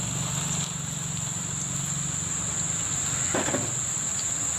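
Battered salak (snake fruit) pieces deep-frying in hot oil in a wok, the oil sizzling steadily.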